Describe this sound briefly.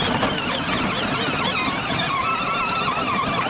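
Power Wheels John Deere Gator ride-on toy's electric drive motors and gearboxes whining steadily. Several pitches waver up and down together.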